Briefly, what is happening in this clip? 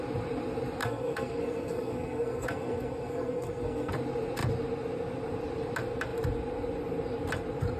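Light clicks and taps, about a dozen at irregular intervals, from hands working inside an open Epson L3150 inkjet printer at the print head, over a steady low hum.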